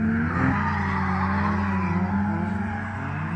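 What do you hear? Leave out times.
Drift cars' engines revving up and down over and over as they slide around the track, with tire squeal.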